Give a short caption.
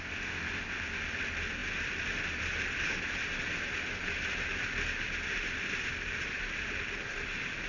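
Suzuki KingQuad ATV riding along a gravel track: its engine runs under a steady rushing of wind and road noise.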